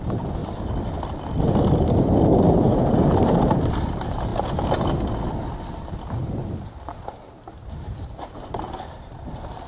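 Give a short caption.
Mountain bike riding fast over a rough lane and dirt trail, heard through an action camera's microphone: rumbling tyre and wind noise with rattles and clicks from the bike.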